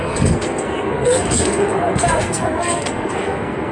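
A boy bouncing on a netted backyard trampoline: a few low thumps of the mat, about half a second in and again around two seconds in, with short crackles and a faint voice in the background.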